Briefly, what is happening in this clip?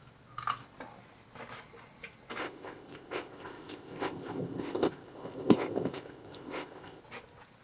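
A person chewing a crunchy dill pickle: irregular wet crunches and clicks of chewing.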